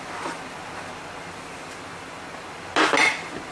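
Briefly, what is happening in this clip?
Food storage containers and dishes being set down and their lids handled on a kitchen counter.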